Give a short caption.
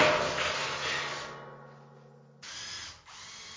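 Cordless drill cutting 1.5-inch holes through the thin steel wall of a 55-gallon drum, its motor whine rising and falling in pitch as the bit bites. Two cuts.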